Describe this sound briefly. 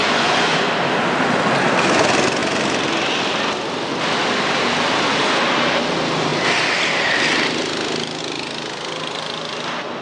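Rental go-kart engines running on an indoor track, a loud, steady, dense din in the hall.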